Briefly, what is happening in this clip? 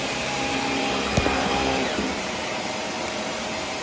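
Shark upright vacuum cleaner running steadily as it is pushed over a hardwood floor, its motor humming under the suction noise.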